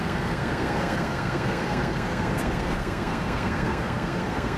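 Steady road and engine noise inside a moving car, with a faint click about two and a half seconds in.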